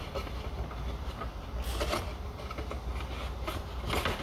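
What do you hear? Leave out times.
Light, scattered clicks and knocks of hands handling a Baltic birch plywood basket while fitting a shock cord into it, over a low steady hum.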